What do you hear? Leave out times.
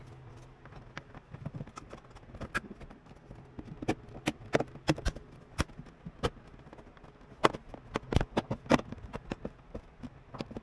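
Scattered sharp clicks and knocks of a plastic laptop case being handled, its bottom cover pressed down and snapped back into place.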